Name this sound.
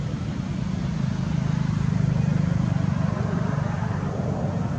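background noise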